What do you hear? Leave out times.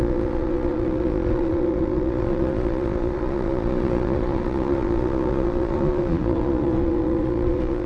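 Suzuki GSX-S750's inline-four engine running at a steady pitch while riding.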